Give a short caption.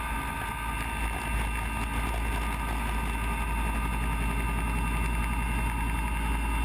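Bell 212 helicopter in flight, heard from a camera mounted under its fuselage: the twin turboshaft engines give a steady high whine over a heavy low rumble from the rotor.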